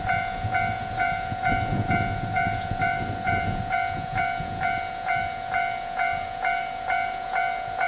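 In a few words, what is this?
crossing bell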